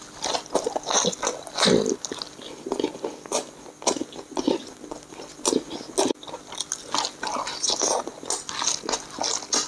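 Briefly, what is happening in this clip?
A person chewing and biting mouthfuls of puri soaked in chicken curry, eaten by hand: a continuous run of short smacks and clicks from the mouth, with louder bites now and then.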